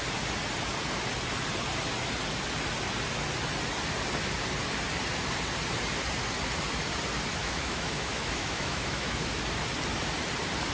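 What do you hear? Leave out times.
Steady rush of falling water from fountains, an even hiss that doesn't change.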